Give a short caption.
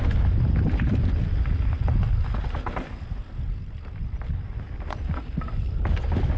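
Mountain bike ridden along a dirt trail: wind buffeting the microphone over the rumble of tyres, with scattered sharp knocks and rattles from the bike over bumps.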